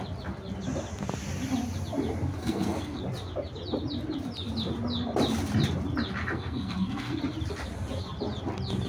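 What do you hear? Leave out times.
Farmyard birds: chickens clucking, with high chirping in quick runs over them. A few sharp clicks or knocks.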